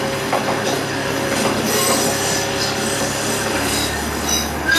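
KiHa 110 series diesel railcar running on a curving track: the steady rumble of the engine and wheels, with thin high-pitched wheel squeal on the curve. The low engine note shifts about four seconds in.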